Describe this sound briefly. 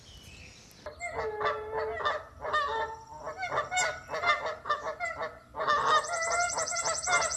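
Canada geese honking.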